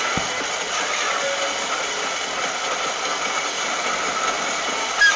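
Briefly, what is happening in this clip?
Steady road and running noise of a moving vehicle, heard through a dashcam from inside the cab.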